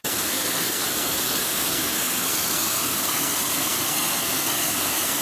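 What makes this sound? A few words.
rushing water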